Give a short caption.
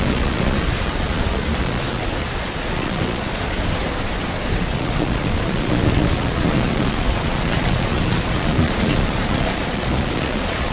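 Heavy rain falling steadily, with low thunder rolling several times.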